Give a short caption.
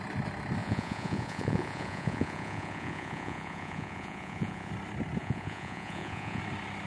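Caterpillar backhoe loader's diesel engine working hard while its hydraulic crusher bucket crushes stone into gravel, a loud, dense noise.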